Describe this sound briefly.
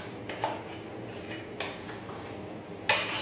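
A utensil clinking and scraping against a cooking pot in a dozen or so irregular knocks as pieces of porcupine pufferfish are stirred into their adobo marinade.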